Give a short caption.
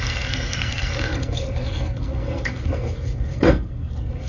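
Metal tongs clinking and scraping in a slow cooker's pot as the food is turned.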